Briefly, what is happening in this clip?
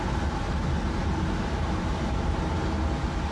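Regional passenger train running at speed, heard from inside the carriage: a steady rumble of wheels on the track with a steady whine over it.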